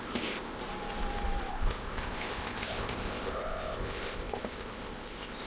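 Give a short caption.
Honeybee colony buzzing around an open hive: a steady hum, with a few faint clicks.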